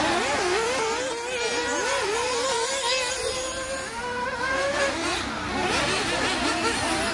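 Several nitro RC cars' small two-stroke glow engines buzzing and revving up and down around the track, their high pitches weaving over one another.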